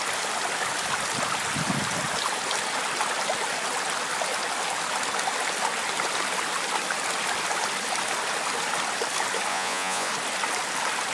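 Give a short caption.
Small rocky creek running steadily over stones, an even rushing hiss.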